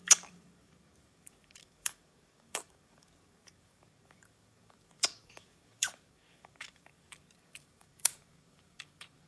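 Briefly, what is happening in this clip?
A baby's mouth noises.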